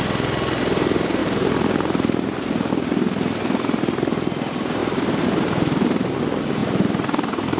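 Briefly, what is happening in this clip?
Marine AH-1Z Viper attack helicopter flying by, with steady rotor and turbine noise.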